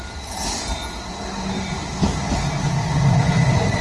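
Tram approaching and pulling into a platform stop, its low running rumble on the rails growing steadily louder, with a short click about two seconds in.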